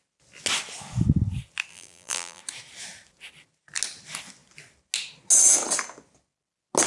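Scattered sharp clicks, taps and rustles of a small object being handled, the loudest a short rustling burst about five and a half seconds in, with a brief low hum about a second in.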